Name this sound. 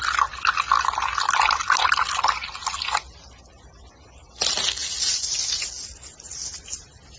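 pouring water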